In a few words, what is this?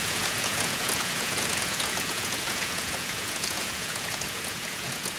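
rain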